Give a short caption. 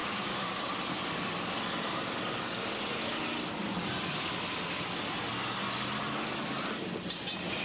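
Several demolition-derby cars' V8 engines revving up and down again and again over a dense engine noise, with a few sharp bangs from cars ramming one another.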